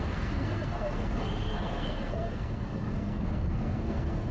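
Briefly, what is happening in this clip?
Road noise inside a moving small Suzuki taxi.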